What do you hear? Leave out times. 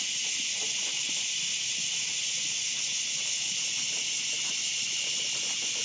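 Steady, high-pitched chirring of insects.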